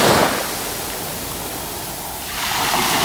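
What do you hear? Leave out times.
Small surf waves breaking and washing up a sandy beach.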